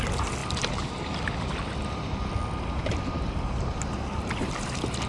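Wind rumbling on the microphone while a kayak is paddled, with scattered small clicks and splashes from the double-bladed paddle's strokes.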